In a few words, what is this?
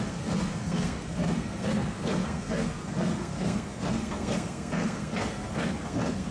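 steam locomotive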